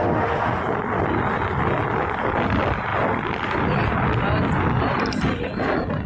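Wind buffeting the microphone as the camera travels along a road, a loud, rushing, uneven noise with vehicle noise underneath.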